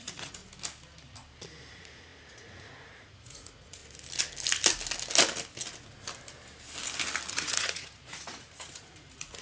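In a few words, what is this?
card pack wrapper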